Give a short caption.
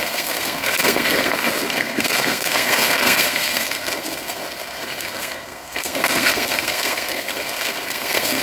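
Leaves and stems rustling and crinkling as large leaves are picked by hand in dense bamboo undergrowth, with frequent sharp snaps of stalks breaking.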